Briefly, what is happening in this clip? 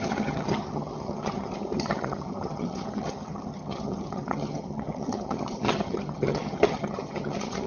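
Kitchen tongs tossing instant noodles in a thick spicy sauce in a stainless pot: soft wet stirring and squelching, with a few light clicks of the tongs against the pot.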